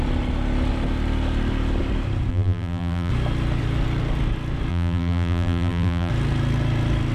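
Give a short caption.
Polaris ATV engine running under throttle on a dirt trail. Its note climbs and holds.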